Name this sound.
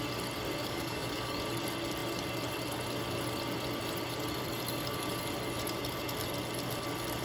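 metal lathe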